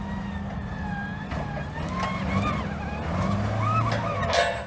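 A lifted Geo Tracker's engine running as the 4x4 drives over rough dirt and grass, with a wavering high tone over the engine hum. A run of sharp knocks and rattles comes near the end.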